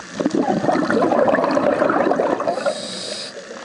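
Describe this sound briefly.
Scuba diver breathing through a regulator underwater.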